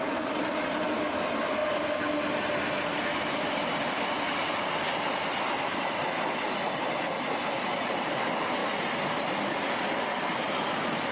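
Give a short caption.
Freight train hauled by diesel locomotives rolling past, with steady wheel-and-rail noise and the clack of wagons over the rail joints.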